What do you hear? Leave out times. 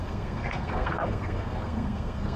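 Paddling a solo canoe on a moving river: paddle strokes splashing and dripping over the steady wash of the current, with a few thumps against the canoe.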